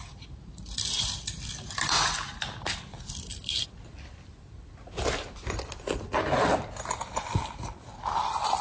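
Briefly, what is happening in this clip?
Plastic toys and packaging being handled: a run of short rustling, crinkling bursts.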